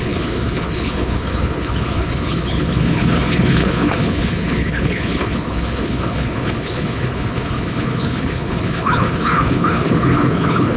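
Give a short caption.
Outdoor ambience with several small birds calling and singing in short repeated notes, over a low steady rumble.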